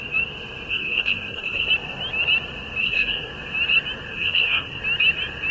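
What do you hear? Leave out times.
Chorus of frogs calling at a lake at dusk.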